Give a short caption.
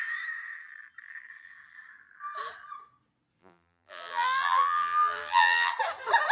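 Young women laughing hard in quick bursts of high-pitched laughter.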